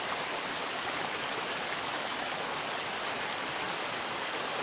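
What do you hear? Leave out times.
Steady running water of a small stream, an even rushing with no breaks.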